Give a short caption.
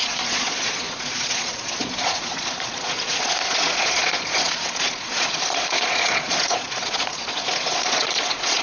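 Hands squeezing and kneading a bowlful of small foam beads mixed into slime, giving dense, irregular crunching and crackling.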